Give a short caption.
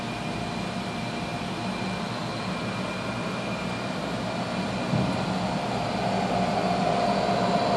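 Steady whirr of the cooling fan on an HTS PAL autosampler's Stack Cooler.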